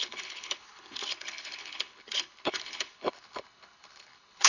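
A telephone being dialled, apparently a coin-operated one: a run of irregular clicks for about three seconds, then a quiet pause and a short, loud clatter near the end.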